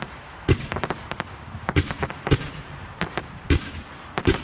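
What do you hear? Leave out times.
Fireworks going off.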